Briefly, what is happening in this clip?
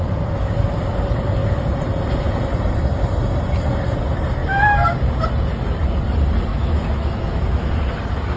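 Diesel semi-truck pulling a car-hauler trailer.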